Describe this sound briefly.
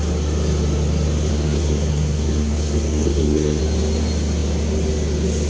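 Steady low mechanical hum with several held tones over a light hiss, unchanging throughout, like a running engine or motor.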